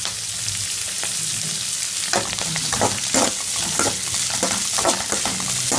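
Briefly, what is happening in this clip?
Sliced onions and green chillies sizzling in hot oil in a kadai, stirred with a perforated metal spoon.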